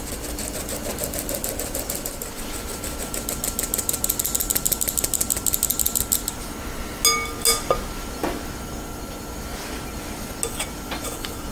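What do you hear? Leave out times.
Fine-mesh metal sieve shaken and tapped to sift flour into a glass bowl.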